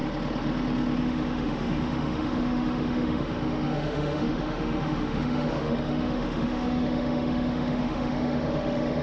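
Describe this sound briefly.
Kubota M6060 tractor's four-cylinder diesel engine running steadily while the tractor grades dirt.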